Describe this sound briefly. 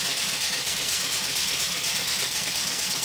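Homemade vertical single-cylinder steam engine running fast near full throttle, its exhaust steam hissing out in a rapid, even beat. It is driving a belt-driven alternator.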